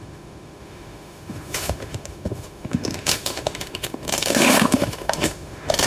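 Plastic foil wrapper of a Prizm football card pack being torn open and crinkled by gloved hands. Scattered crackles start about one and a half seconds in and grow into dense crinkling near the end.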